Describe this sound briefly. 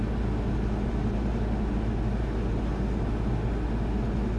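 A steady low background hum with no distinct sounds: room tone.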